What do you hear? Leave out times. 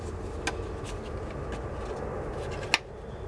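Corded electric drill running steadily as a titanium-nitride bit drills into a broken bolt stuck in the transfer case output shaft.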